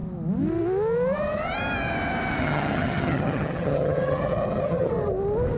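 Electric motor and propeller of a small FPV radio-controlled aircraft whining in flight over low wind rumble. The pitch drops sharply just after the start as the throttle is cut, climbs back over about a second, then rises and falls with the throttle through the manoeuvres.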